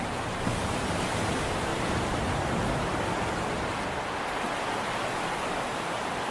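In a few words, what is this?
wind and waves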